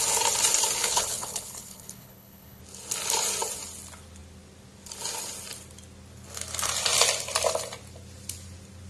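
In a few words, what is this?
pouring cereal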